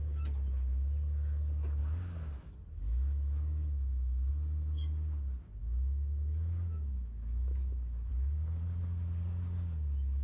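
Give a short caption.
Jeep Wrangler TJ/LJ engine running at low revs off-road, the throttle coming on and easing off again and again, with occasional sharp knocks from the vehicle as it moves over the terrain.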